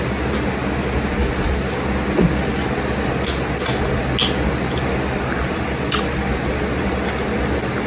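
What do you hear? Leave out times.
Scattered small clicks and wet squishes of eating and handling food, including a lemon wedge squeezed over a shrimp taco, over a steady low hum.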